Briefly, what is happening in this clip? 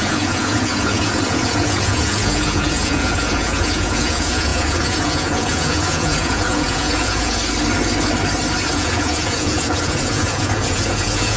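A fire burns out of a buried line that an excavator has dug into, with a steady hiss and a low hum that do not let up.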